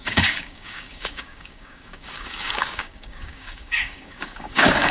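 A pickaxe thudding into grassy, leaf-littered ground twice, once just after the start and harder near the end, with soft rustling of leaves and grass in between.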